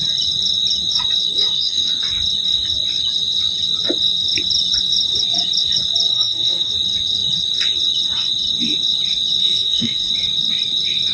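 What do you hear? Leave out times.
Night chorus of crickets and other insects: several steady high-pitched trills layered together, one of them pulsing, with scattered faint snaps and knocks.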